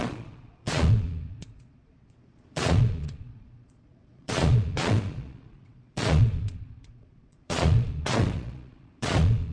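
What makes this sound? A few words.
gunshot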